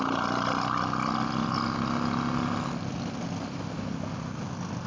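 Harley-Davidson V-twin motorcycle riding at road speed over wind and road noise. The engine note is strong for the first three seconds, then fades, leaving a lower steady rumble and road noise.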